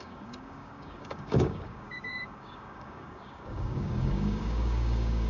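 A 2007 Toyota Prius being started: a sharp click about one and a half seconds in, two short dashboard beeps, then the petrol engine starting up and running with a low steady hum for the last two seconds.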